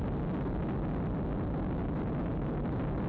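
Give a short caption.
Steady cabin noise of a Boeing 737 climbing after takeoff: its CFM56 jet engines and the air rushing past the fuselage, one even, loud noise that does not change. It is loud enough to overload the small camera's microphone.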